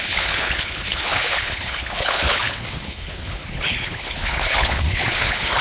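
Small waves washing in and draining over a pebble shore in soft, irregular surges, with wind rumbling on the microphone.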